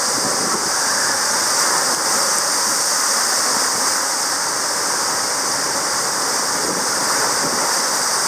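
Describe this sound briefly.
Steady rush of water down a tube water slide as an inflatable ride tube slides through it.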